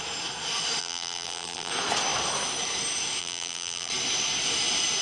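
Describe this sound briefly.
New York City subway train passing along the embankment. It runs as a steady rumble and clatter, with high-pitched steel-wheel squeal held through most of the pass.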